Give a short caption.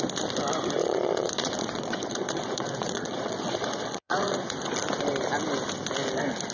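Burning wooden pallets crackling with small pops.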